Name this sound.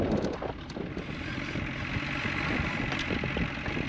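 wind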